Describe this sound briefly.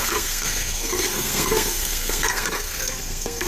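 Metal ladle stirring and scraping chicken and potato curry in a metal pot, over a steady sizzle of frying.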